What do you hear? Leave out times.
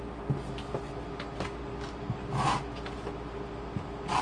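Paper crafting at a table: several short rasping strokes of a hand-held tape runner laying adhesive on the back of paper die cuts.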